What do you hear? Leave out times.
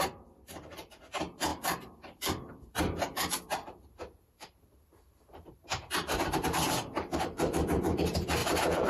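Hand file rasping on the cut edge of a steel body panel.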